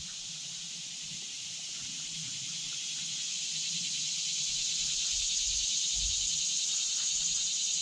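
Chorus of summer insects: a steady, high-pitched buzzing drone that swells over the first few seconds and holds, with a faint low knock at the very start.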